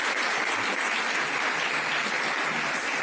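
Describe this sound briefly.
Audience applauding, many hands clapping at once.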